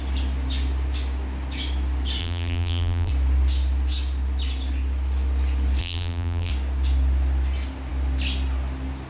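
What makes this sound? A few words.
budgie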